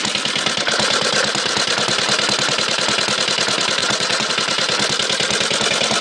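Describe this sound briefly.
Small early Briggs & Stratton single-cylinder, air-cooled engine running steadily, its exhaust firing in fast, even pops.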